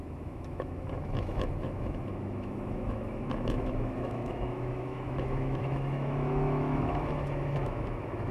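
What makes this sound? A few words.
car horn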